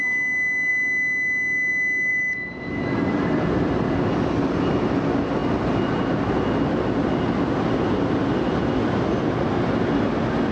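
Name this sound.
train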